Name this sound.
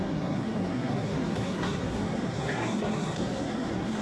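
machinery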